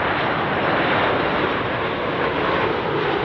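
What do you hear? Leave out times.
Airbus A330-300 airliner with General Electric CF6 turbofans passing on final approach. It makes a loud jet rush with a high whine that fades steadily as it moves away toward the runway.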